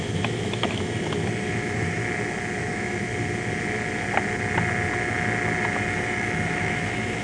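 Steady hiss and hum of a home camcorder recording with a steady high whine that cuts off suddenly near the end, and a few faint clicks.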